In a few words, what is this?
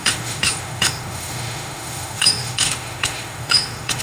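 hatchet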